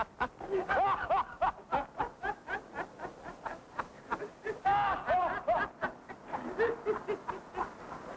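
Men laughing hard in a long, unbroken fit of rapid, breathy laughter, several laughs a second.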